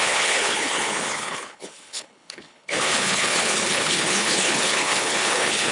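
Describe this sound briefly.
Handheld electric drill boring holes into a plywood panel, running in a series of bursts with short pauses between them: about four short bursts.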